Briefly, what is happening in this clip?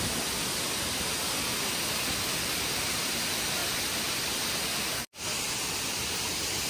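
Tirathgarh waterfall in full monsoon flow: heavy water pouring down stepped rock and crashing into the pool below, a loud, steady rushing noise.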